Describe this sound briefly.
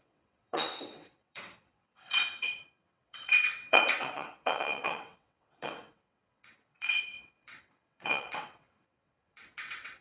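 Glassware and crockery being set on a cabinet shelf: irregular clusters of short clinks and knocks, some with a thin ringing ping.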